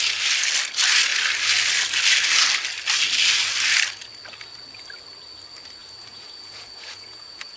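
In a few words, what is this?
water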